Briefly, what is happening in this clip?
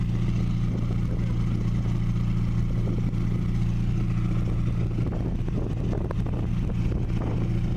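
Ferry's engine running with a steady, deep drone.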